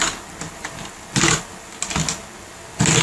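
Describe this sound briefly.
Computer keyboard typing, faint. The keys are tapped in short, irregular runs with pauses between them.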